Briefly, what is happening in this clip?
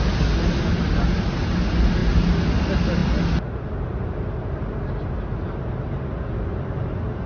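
Proceco industrial hot-water parts washer running, a steady rushing noise with a low hum from the steaming wash tank.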